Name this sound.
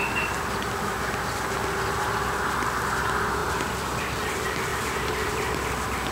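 insect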